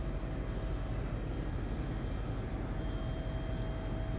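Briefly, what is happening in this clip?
Small plane's engine and propeller running steadily in cruise, heard from inside the cabin, with the rush of air over the airframe.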